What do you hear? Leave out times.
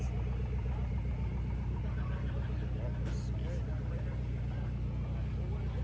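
An engine idling steadily at an even speed, with people chatting in the background.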